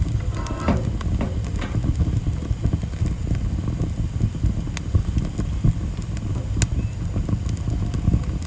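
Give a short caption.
Wood fire burning in a small DIY galvanized-steel backpacking tent stove with its door open: a faint steady rumble of the draft.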